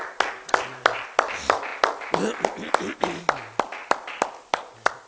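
One person clapping hands in a steady rhythm, about three claps a second, growing gradually softer and stopping just before the end.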